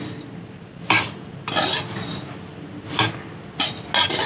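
Dry roasted red poha (flattened rice) being scooped into a stainless-steel mixer-grinder jar: about five short scraping, rattling strokes of metal on metal as the flakes fall in.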